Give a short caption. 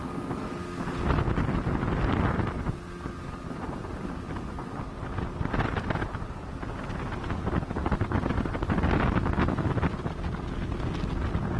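Speedboat engine running steadily under way, with wind buffeting the microphone.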